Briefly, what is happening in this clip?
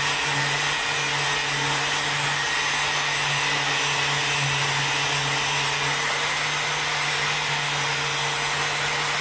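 Handheld angle grinder running against the rusted, pitted steel of a hatchet head, grinding off rust with a steady whine and a bright hiss of disc on metal.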